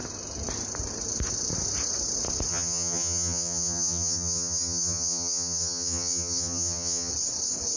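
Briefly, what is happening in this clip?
High-pitched insect chorus in tropical forest.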